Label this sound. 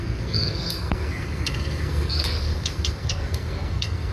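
bird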